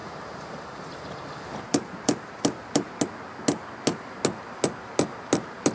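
A hammer driving nails into hinoki bark roofing in a quick, even rhythm of about three sharp strikes a second. The hammering starts about one and a half seconds in.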